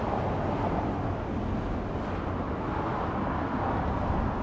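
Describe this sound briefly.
Road traffic noise from cars passing near a railroad crossing, with wind rumbling on the microphone.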